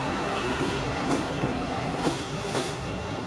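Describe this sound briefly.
A diesel-hydraulic shunting locomotive running along station track, its engine and wheel clatter growing louder as it approaches.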